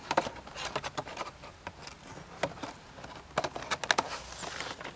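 Cardboard model-train box and plastic sleeve rustling and scraping as the inner box is slid into its outer cardboard sleeve, with scattered light clicks and taps.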